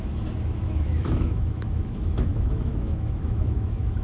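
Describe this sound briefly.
Pickup truck engine idling steadily, a constant low rumble, with a few brief faint noises over it.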